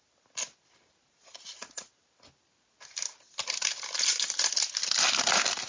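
Foil trading-card pack being torn open and crinkled by hand: a few faint ticks, then from about three and a half seconds in a dense, growing crackle of foil wrapper, loudest near the end.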